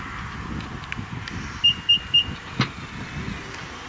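Renault Austral's powered tailgate opening from the key card: three short high beeps, evenly spaced, then a sharp click as the latch releases.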